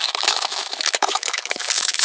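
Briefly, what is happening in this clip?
Toy packaging being opened and handled.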